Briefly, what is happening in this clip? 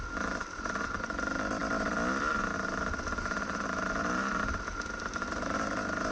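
Kawasaki KDX220 two-stroke dirt bike engine heard close from on board as it is ridden, its revs rising and falling again and again with the throttle and gear changes, over a steady low rumble.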